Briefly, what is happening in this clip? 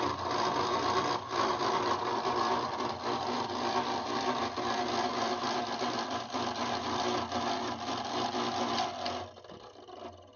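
Gear-driven ceiling fan running on high without its blades: a small side-mounted C-frame motor turning the big flywheel gear through a small gear, making a loud, steady mechanical hum overlaid with constant rapid gear chatter.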